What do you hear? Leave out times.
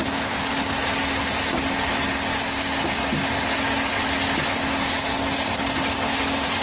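Eggplant and minced pork sizzling in a wok, with a steady low hum underneath and a few sharp knocks of a spatula against the pan.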